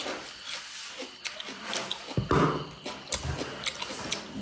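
A person eating chicken and cucumber close to the microphone: chewing and small wet mouth clicks, with one loud sudden thump about halfway through.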